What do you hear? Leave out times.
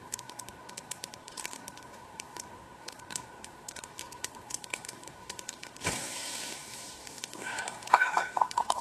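Small wood campfire crackling and popping in scattered sharp clicks.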